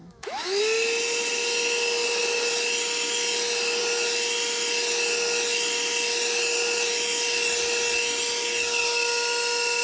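Ryobi 18V ONE+ cordless hand vacuum switched on, its motor spinning up within about half a second to a steady high whine while vacuuming grit from a doormat. Near the end it is switched off and winds down with falling pitch.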